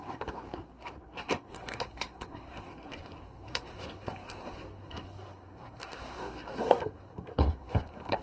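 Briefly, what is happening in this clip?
Unboxing handling sounds: a cardboard box slid open and a zippered fabric carry case taken out and unzipped, with scattered knocks, scrapes and rustles.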